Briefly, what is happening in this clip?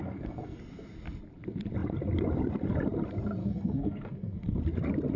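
Scuba regulator exhalation bubbles heard underwater.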